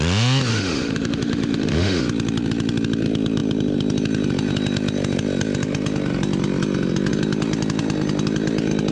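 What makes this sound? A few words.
chainsaw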